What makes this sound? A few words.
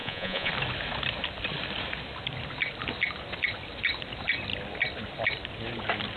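bird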